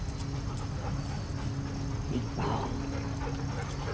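A dog whining briefly about two and a half seconds in, over a steady low hum.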